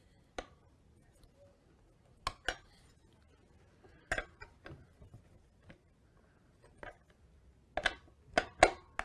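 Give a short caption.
Scattered metallic clinks and clicks of a 15 mm spanner fitting onto and turning the axle nuts of a child's pedal bike as they are tightened.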